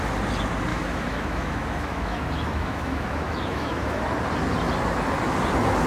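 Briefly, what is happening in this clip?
Road traffic on a street: a steady wash of car engine and tyre noise.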